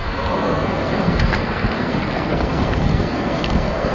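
Steady wind noise on the microphone mixed with rain, with one sharp click about one and a half seconds in.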